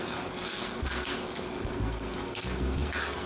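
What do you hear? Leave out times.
Soft rustles and light clicks of small plastic packaging being handled: a plastic Easter-egg capsule and a clear plastic bag opened to get out a ring.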